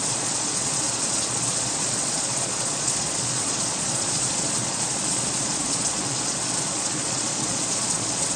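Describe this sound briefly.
Kenmore 800 Series top-load washer filling, with a steady, unbroken rush of water pouring into the tub.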